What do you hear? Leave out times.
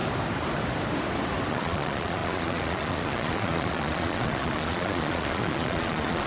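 Clear stream water flowing between stones, a steady, even rushing.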